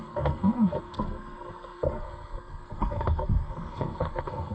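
Hand-handling noise of a hydraulic hose being worked into place on a tractor's hydraulic valve: irregular metal knocks, clinks and rubbing, the loudest knocks about three seconds in.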